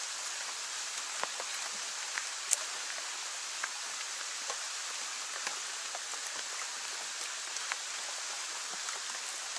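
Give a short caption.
Rain falling on the water: a steady even hiss scattered with sharp ticks of single drops.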